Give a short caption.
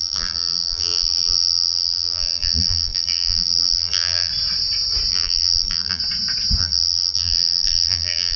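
Steady high-pitched trilling of crickets without a break.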